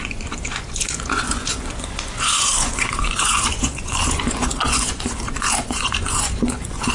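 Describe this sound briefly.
Close-miked chewing of crispy deep-fried rice cakes (tteok).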